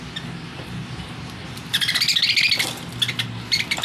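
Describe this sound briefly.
Budgerigars chattering in rapid, high-pitched chirps and squawks.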